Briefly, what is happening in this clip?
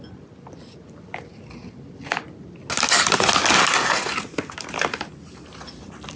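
Paper wrapping crinkling as a pastry is handled and unwrapped.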